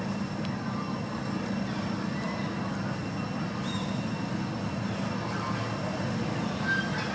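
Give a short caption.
Steady low mechanical hum, like a motor running at a distance.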